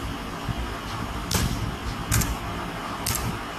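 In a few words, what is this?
keyboard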